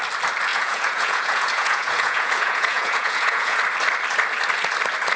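An audience applauding, a dense steady patter of many hands clapping.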